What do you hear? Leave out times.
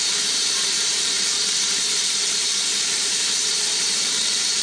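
Two-cylinder steam locomotive, BR Standard Class 9F 2-10-0 No. 92203 Black Prince, starting a train.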